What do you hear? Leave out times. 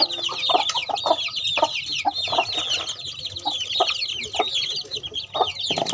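A flock of young chicks peeping constantly in high, overlapping chirps, with many quick taps from beaks pecking at soil.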